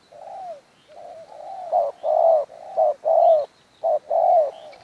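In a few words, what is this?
dove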